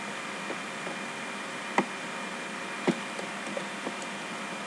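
Two sharp clicks from a computer mouse, about a second apart, with a few fainter ticks, over a steady microphone hiss and faint electrical hum.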